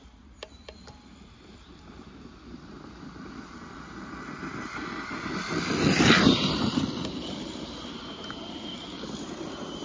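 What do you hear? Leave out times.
Small off-road vehicle driving over a rough forest trail: a rattling, rolling noise with no clear engine note.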